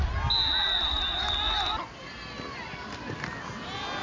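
Football stadium crowd voices, with a referee's whistle blowing one steady high note from about half a second in for about a second and a half, signalling the play dead after the tackle. The sound drops abruptly at about two seconds to quieter crowd voices.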